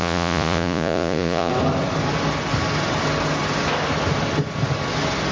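A steady mechanical drone with a low hum, like a small engine running, and a faint voice about a second in.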